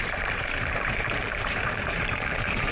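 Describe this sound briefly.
A pot of water boiling steadily on the stove, a continuous bubbling with many small crackles.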